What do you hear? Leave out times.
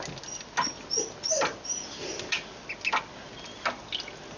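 Newly hatched Call ducklings in a shallow plastic tray of water: frequent short splashes and taps as they paddle and dabble, with brief high peeps now and then.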